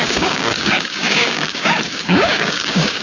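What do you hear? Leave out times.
Axe chopping into the fibrous trunk of a felled fan palm to split it open.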